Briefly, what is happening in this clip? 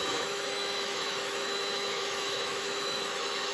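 Arzum electric hand mixer running steadily.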